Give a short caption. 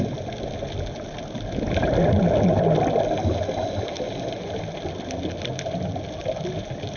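A scuba diver's exhaled bubbles rushing out of the regulator, heard underwater.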